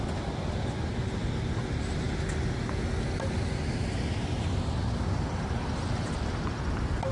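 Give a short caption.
Tennis racket striking the ball in a rally.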